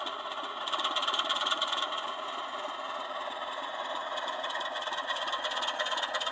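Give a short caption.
Sound decoder in a model BR Class 24 diesel locomotive, playing a recorded Sulzer engine through its small on-board speaker.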